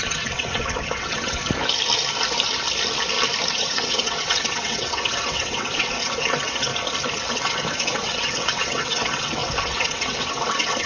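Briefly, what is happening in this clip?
Jet of water from an aquaponics pump return splashing steadily into a barrel fish tank.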